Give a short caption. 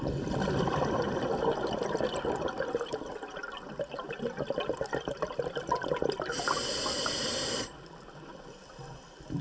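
A scuba diver breathing underwater through a regulator. Three long bubbling rushes of exhaled air alternate with two short, high hisses of the regulator as the diver breathes in.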